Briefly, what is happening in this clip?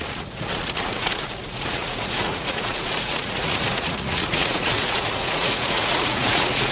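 Heavy rain pelting the car's windshield and body, heard from inside the car.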